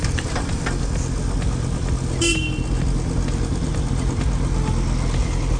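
Motorcycle engine running at low speed, a steady low rumble, with a short horn toot about two and a half seconds in.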